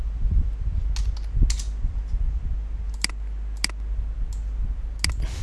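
Computer mouse clicks, single sharp clicks a second or so apart, then a short quick run of keyboard keystrokes about five seconds in, over a steady low electrical hum.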